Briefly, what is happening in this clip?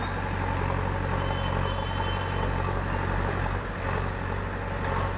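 Diesel engine of a JCB backhoe loader running steadily under working load while the backhoe digs, with a few short knocks from the bucket against rubble.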